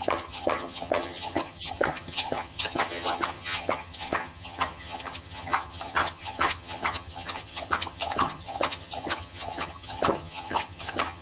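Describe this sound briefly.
A dog licking sticky honey off a wooden cutting board.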